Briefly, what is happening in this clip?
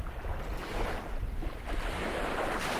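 Baltic Sea surf breaking on a beach.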